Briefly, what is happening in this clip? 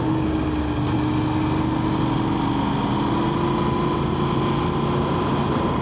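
Motorcycle engine running under way.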